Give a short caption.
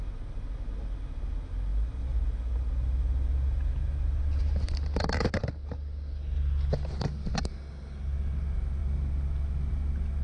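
Campervan engine and tyre noise heard from inside the cab as it drives slowly along a lane, a steady low rumble.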